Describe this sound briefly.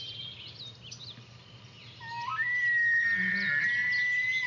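Wild birds chirping and trilling.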